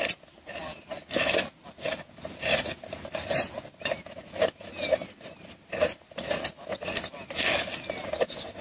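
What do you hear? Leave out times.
Plastic spatula stirring and scraping scrambled egg around the inside of a metal billy can on a gas canister stove: light, irregular scrapes and taps.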